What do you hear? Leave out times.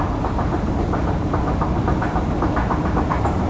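Thyssen escalator running.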